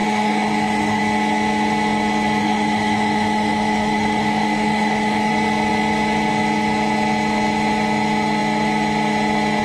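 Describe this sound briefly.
Freshly overhauled Rotax 503 two-stroke twin engine of an ultralight running at high power through the takeoff roll and climb, a steady purring drone.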